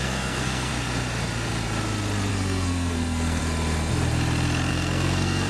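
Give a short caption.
BMW R1200ST motorcycle's boxer-twin engine running at road speed, with wind rush.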